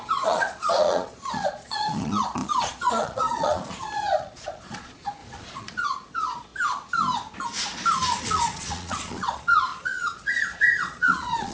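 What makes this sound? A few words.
puppy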